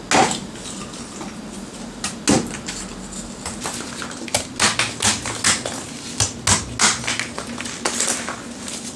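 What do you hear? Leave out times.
Lump charcoal being chopped into pieces with a broad-bladed knife on a wooden block.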